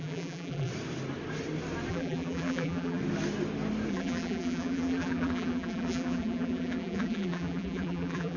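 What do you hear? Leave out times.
Inside a bus: engine running and cabin rattling as the bus manoeuvres off its stand.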